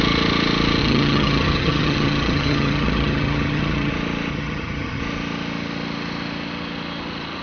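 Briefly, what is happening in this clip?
Toro GW2500i inverter generator's small petrol engine being pull-started on choke with the recoil starter: a few pulls.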